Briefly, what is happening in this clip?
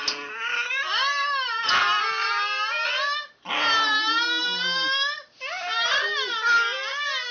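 A small dog vocalising while it rolls on its back: a string of drawn-out, wavering whines, one after another.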